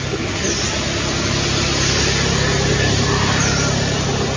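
A motor vehicle's engine running steadily nearby, swelling to its loudest about halfway through and easing a little after, with a few short, high chirps over it.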